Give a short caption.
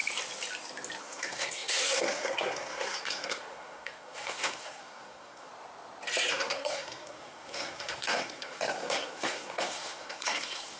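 Water sloshing and splashing in a metal bucket as a sand-cast aluminium flywheel is moved around in it to cool.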